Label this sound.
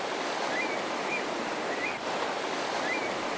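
surf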